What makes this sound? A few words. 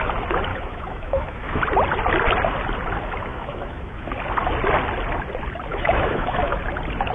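water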